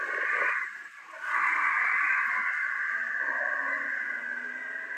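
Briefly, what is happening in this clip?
Indistinct voices, thin and muffled, coming and going in stretches with short lulls between them.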